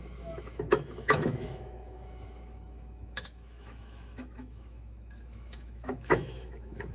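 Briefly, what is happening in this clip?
A wrench clinking and knocking against the steel rear hanger brackets and pins of a riding mower's deck as a deck pin is worked loose. Irregular sharp metal clicks, some ringing briefly.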